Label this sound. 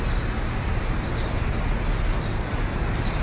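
ambient noise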